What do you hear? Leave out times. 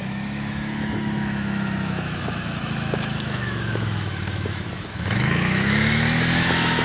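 A 4x4 truck's engine revving up and down as it drives.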